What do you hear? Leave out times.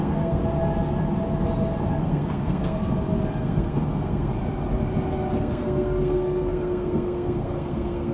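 Interior running sound of a Class 378 Electrostar electric train: steady rumble with the traction motors' whine falling slowly in pitch as speed drops, and a few faint clicks.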